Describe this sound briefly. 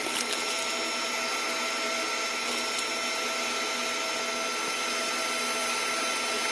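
Egg and cheese omelette frying in hot oil in a pan.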